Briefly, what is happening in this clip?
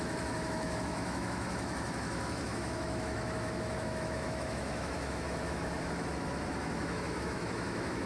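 Ship's engine-room machinery, generator engines among it, running: a loud, steady drone.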